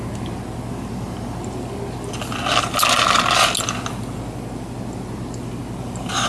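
Sipping an iced latte through a straw: a noisy slurp lasting about a second, starting about two and a half seconds in, and a short one near the end, over a low steady hum.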